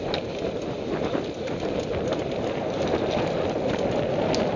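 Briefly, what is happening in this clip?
Mountain bike riding on a dirt trail, heard from the bike: a steady rush of tyres rolling over sandy ground mixed with wind, with many scattered light clicks and rattles.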